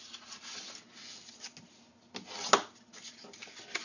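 Cardstock being folded along its score lines and creased with a bone folder: soft paper rustling and rubbing, with one sharper click a little past the middle.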